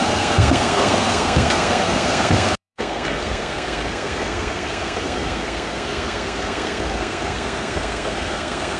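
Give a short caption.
Steady rushing of a mountain stream over rocks, a continuous even noise with a few faint clicks.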